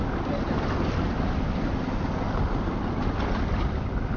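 Steady wind rumbling on the microphone over the wash of sea water around a small boat.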